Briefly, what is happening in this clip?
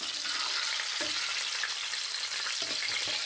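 Fish pieces sizzling steadily as they fry in hot oil in a frying pan.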